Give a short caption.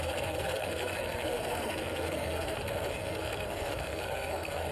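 Align T-Rex 550E electric RC helicopter's motor and main rotor spinning down on the ground: a whirring whine that slowly falls in pitch and fades.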